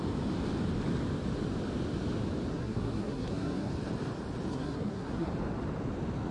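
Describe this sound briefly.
Ocean surf breaking and washing over a rocky shore, a steady low rush of waves, with wind buffeting the microphone.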